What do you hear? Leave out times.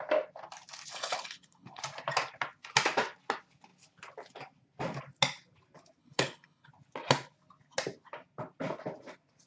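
A trading card box being opened and the wrapped card pack inside torn open by hand: a long run of short paper-and-plastic crinkles, sharp clicks and tearing noises with brief pauses between them.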